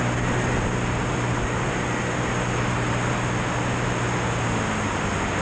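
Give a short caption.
Light aircraft in flight: a steady rush of wind over an outside-mounted camera with the engine and propeller drone underneath.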